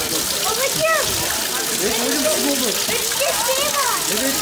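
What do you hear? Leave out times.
Water rushing and trickling beside a canal narrowboat.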